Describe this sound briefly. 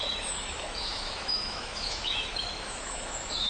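A forest stream running over rocks, a steady wash of water, with many birds calling and chirping over it in short, scattered phrases.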